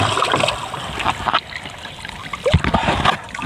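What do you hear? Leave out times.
Seawater splashing and gurgling against a camera as it goes from the surface into the sea, with scattered sharp clicks and knocks.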